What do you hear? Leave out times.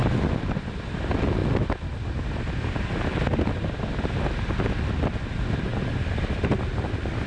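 Strong wind rushing over the camera microphone of a road bike descending at speed.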